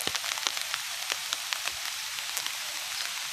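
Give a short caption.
Steady rain, with a dense patter of sharp raindrop ticks.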